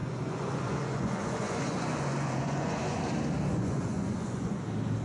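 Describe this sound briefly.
A vehicle passing by.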